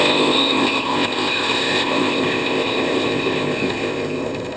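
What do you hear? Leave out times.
Electric motor and gear drivetrain of a radio-controlled car whining steadily as it drives, heard from a camera riding on the car.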